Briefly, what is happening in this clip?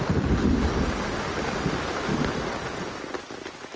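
Heavy rain falling steadily.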